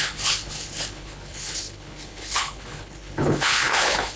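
Scissors cutting newspaper: a few faint snips, then louder rustling of paper near the end.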